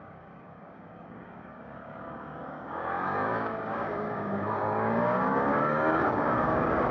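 KTM 890 Duke GP's parallel-twin engine, quiet under wind noise at first, then opened up hard about two and a half seconds in. Its pitch climbs and drops back at each quick upshift as the bike accelerates.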